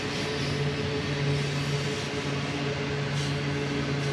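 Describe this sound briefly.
Coal train wagons rolling steadily around a curve, with wheel squeal rising and fading in high, thin screeches now and then.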